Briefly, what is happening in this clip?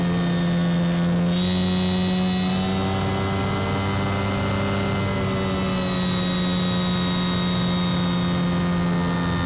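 Electric motor and spinning propeller of an RC floatplane heard close up from on board: a loud, steady whine made of several held tones over a rushing hiss.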